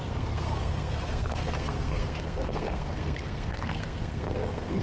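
Shallow river water splashing and trickling around hands holding a hooked fish in the current while it is being unhooked, with many small scattered splashes and ticks over a steady low rumble.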